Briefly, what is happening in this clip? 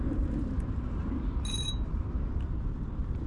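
Steady low outdoor rumble at an even level.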